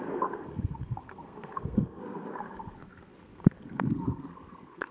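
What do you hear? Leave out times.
Muffled underwater water noise picked up by a camera just below the surface over a shallow reef.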